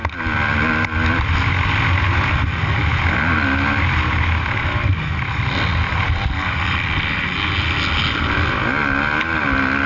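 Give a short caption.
Motocross dirt bike engine racing, revving up and down through the gears as the throttle is worked, with wind buffeting a helmet-mounted camera's microphone. A few times the sound drops sharply for a moment.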